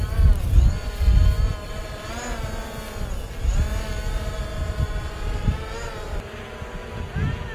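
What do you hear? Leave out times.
Small quadcopter drone buzzing steadily, its pitch rising and falling as the propellers speed up and slow down while it manoeuvres.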